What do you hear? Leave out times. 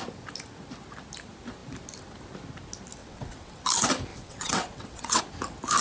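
Crisp chips being bitten and chewed.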